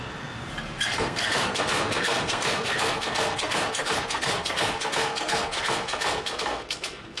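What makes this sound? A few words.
power hammer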